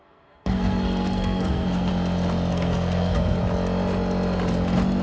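Boston Dynamics LS3 four-legged robot running: a loud steady engine drone with irregular clattering of its feet. The sound cuts in abruptly under half a second in.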